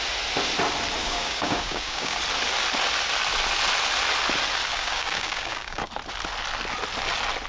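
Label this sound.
chicken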